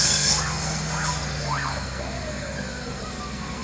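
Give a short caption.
Emergency vehicle siren sounding a fast rising-and-falling yelp.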